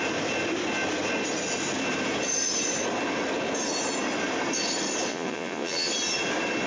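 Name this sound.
freight train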